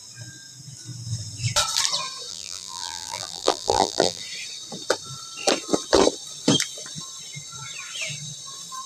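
Scattered short, light clicks and knocks, about a dozen of them from about one and a half seconds in until near the end, over a faint steady hiss.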